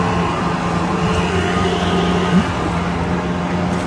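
Steady street ambience with a low, even engine hum.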